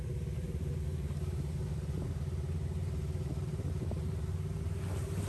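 Off-road buggy engine running steadily while driving, a loud low rumble with a steady hum above it, heard from inside the open cab.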